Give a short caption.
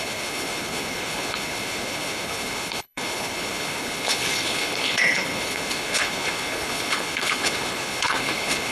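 Irregular sharp clicks and short rustles of something being handled, over a steady hiss.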